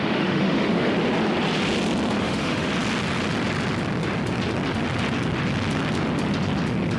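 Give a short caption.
F-16 Fighting Falcon jet engine.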